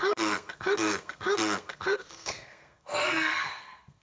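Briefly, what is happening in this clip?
A boy gagging and dry-heaving on boiled egg eaten with its shell: a long strained retch.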